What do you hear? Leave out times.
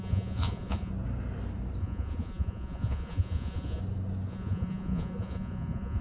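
Steady low rumble that swells a couple of times.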